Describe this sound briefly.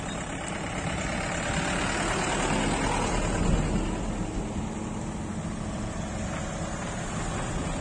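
Engines and tyres of a convoy of SUVs driving slowly past one after another, over a steady low engine hum. The sound swells and fades several times as each vehicle goes by.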